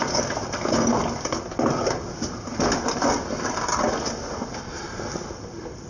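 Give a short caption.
Irregular scuffs, knocks and rustles of a person moving over loose rock in a cave passage.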